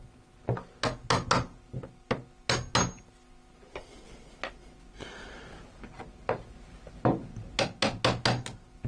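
Hammer tapping a chisel held against a timber parting bead, knocking the bead into its groove in a box sash window frame. Sharp wooden knocks come in uneven clusters with short pauses, including a quick run of about six taps near the end.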